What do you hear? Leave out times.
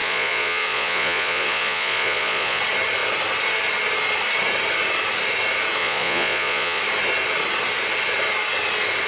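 Electric hand mixer running steadily with a high motor whine, its beaters whipping butter, powdered sugar and eggs into a filling.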